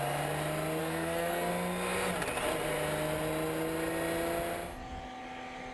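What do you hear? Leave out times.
BMW K 1600 motorcycle's 1.6-litre inline six-cylinder engine accelerating hard.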